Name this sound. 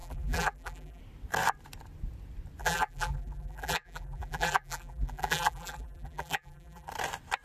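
kitchen utensils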